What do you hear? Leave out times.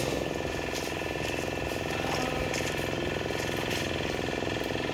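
Motorboat engine running steadily with a continuous low chug.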